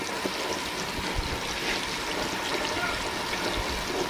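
Floured chicken pieces deep-frying in a wide wok of hot oil: a steady sizzle with fine crackling as the oil bubbles around the coating.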